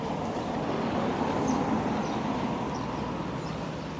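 A passing road vehicle: a rushing engine-and-tyre noise that swells about a second in and slowly fades, over a steady low hum.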